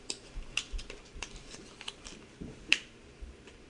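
Irregular small clicks and taps from hands handling a silver heart pendant, its chain and a plastic bag, with the sharpest click about three seconds in.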